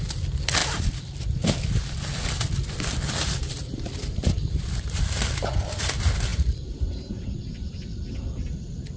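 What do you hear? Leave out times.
Irregular crinkling and rustling of black plastic mulch film and sweet corn leaves as a hand works at the base of the corn plants, snapping off side shoots.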